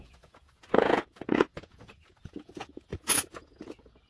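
Tools and a rag being handled and set down on a wooden-topped workbench: a few short scrapes and rustles with light knocks and clicks between them, the loudest about a second in.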